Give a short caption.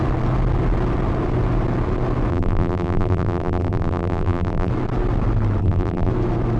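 Honda S2000's four-cylinder engine heard from inside the cabin on track.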